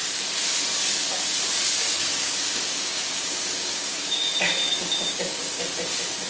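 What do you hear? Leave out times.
Pan of sauce sizzling on the stove, a steady frying hiss.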